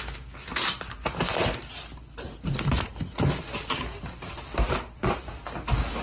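Corrugated cardboard packing sheets being handled and pulled out of a cardboard comic book mailer: irregular scrapes, rustles and knocks of cardboard on cardboard.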